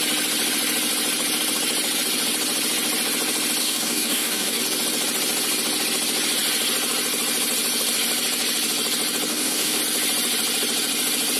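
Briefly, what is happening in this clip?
Homemade diesel-driven circular sawmill ripping a large log: the big saw blade cutting through wood over the steady running of a single-cylinder dompeng diesel engine.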